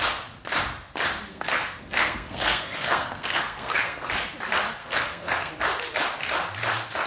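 Spectators clapping in unison at a steady rhythm, about two claps a second.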